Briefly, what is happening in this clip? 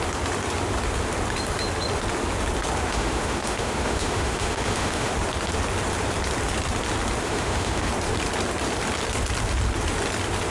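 Light rain pattering outdoors: a steady hiss with many small scattered drop ticks.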